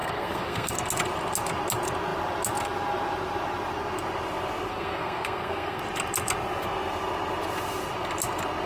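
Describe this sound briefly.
Single key presses on a KLIM Domination mechanical keyboard with blue switches: sharp, separate clicks at irregular intervals, some in quick pairs, rather than continuous typing. A steady low hiss runs underneath.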